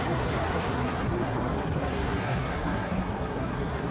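Wind buffeting the microphone: a steady rumble with a hiss over it.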